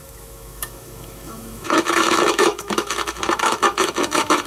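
Toshiba RT-5160S boombox's speakers giving loud, irregular scratchy crackle as a front-panel control knob is turned, starting about two seconds in after a faint hum and a single click. It is noise from the potentiometers, which still need cleaning.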